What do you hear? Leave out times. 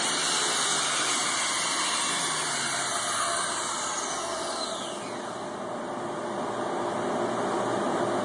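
Dodge Challenger SRT8's Hemi V8 making a wide-open-throttle pull on a chassis dynamometer.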